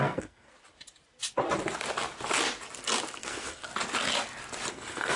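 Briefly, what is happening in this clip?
A padded mailer envelope being handled, slit open with a pocket knife and torn apart: irregular bursts of crinkling and tearing, with a couple of short pauses.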